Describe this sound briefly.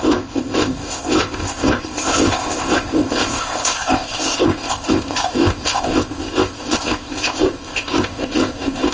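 Mouthfuls of shaved ice being chewed close to the microphone.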